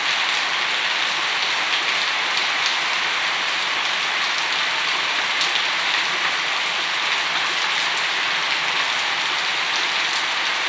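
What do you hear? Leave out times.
Gentle rainfall: a steady, even hiss of rain with scattered single drops ticking now and then.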